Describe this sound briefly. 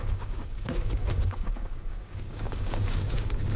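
Mountain bike descending a dirt singletrack at speed: a constant heavy low rumble of wind and motion, with the tyres running over dirt and the bike clattering and knocking over bumps all the way.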